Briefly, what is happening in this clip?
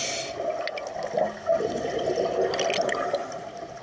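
Scuba diver breathing through a regulator underwater.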